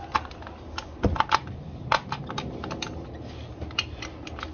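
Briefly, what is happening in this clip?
Irregular sharp clicks and taps of hands working a power drill's chuck and bit, fitting and tightening the bit by hand while the drill is switched off.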